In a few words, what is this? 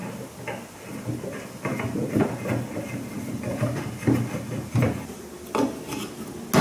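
power drill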